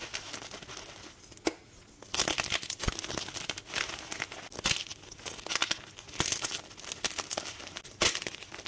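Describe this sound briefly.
Hands crushing dyed gym chalk blocks and squeezing handfuls of loose chalk chunks and powder: an irregular run of crunching, crumbling crackles.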